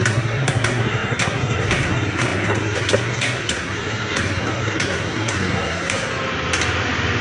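Irregular sharp clicks and crackles of a clear plastic takeaway food container and plastic gloves being handled, several a second, over a steady low hum of background noise.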